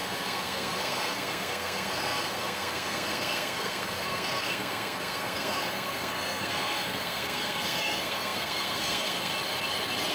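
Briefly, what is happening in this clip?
Metal lathe running under automatic feed: a steady mechanical drone from the spindle and feed gearing, with a constant whine held throughout.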